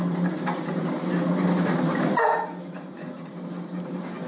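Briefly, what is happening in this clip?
Dogs panting steadily.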